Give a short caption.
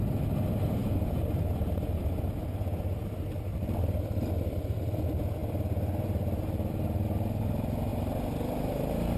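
Onboard sound of an adventure motorcycle's engine riding a dirt track, the revs rising and falling as the rider works the throttle.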